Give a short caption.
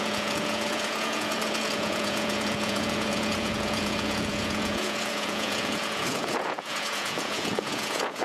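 Fire engine's motor running to power its hydraulic turntable ladder, a steady hum that steps up and down in pitch several times as the ladder is raised and extended.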